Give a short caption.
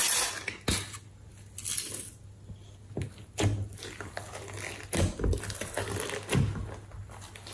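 Hands handling small plastic cases and containers and working over a glass dish of glitter: irregular clicks, scrapes and rustles.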